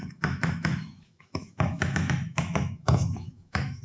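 Chalk writing on a blackboard: a quick, irregular run of sharp taps and short strokes as symbols are written.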